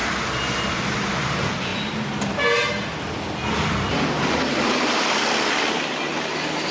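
Street traffic noise, with a motor running low and steady underneath. A vehicle horn gives one short toot a little over two seconds in.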